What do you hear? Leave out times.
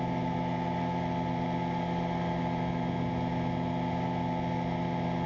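Freshly overhauled Rotax 503 two-cylinder two-stroke engine of an ultralight running steadily in flight, a constant drone that holds one pitch throughout.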